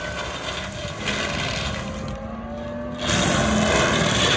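A Case TV620B compact track loader's diesel engine running under load, driving a Loftness Battle Ax forestry mulcher whose spinning toothed drum is grinding a stump down into the dirt. The grinding grows louder and rougher for a couple of seconds past the middle.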